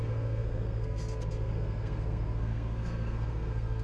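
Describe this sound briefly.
Valtra N91 tractor's diesel engine running steadily under ploughing load, heard from inside the cab as a constant low drone, with a few faint light clicks and rattles.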